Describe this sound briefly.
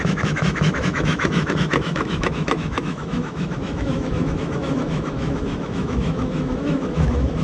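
Honeybees buzzing steadily around an open hive.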